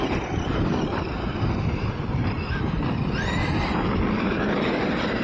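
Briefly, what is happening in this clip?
Radio-controlled trucks driving on a dirt track: motor and drivetrain whine swelling and fading with the throttle, with wind buffeting the microphone.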